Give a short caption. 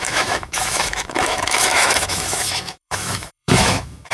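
Clear plastic blister packaging of small metal figures being handled and pried apart: irregular bursts of crinkling and scraping plastic with sharp clicks, broken by short quiet gaps.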